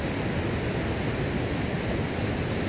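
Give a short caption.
Steady rush of mountain water pouring down, a waterfall near the trail.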